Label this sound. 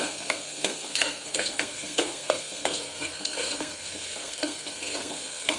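frying onions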